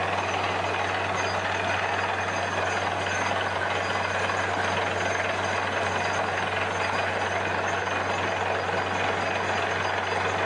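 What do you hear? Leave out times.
Borewell drilling rig running steadily: a heavy machine hum under a continuous noisy clatter of the drill at work.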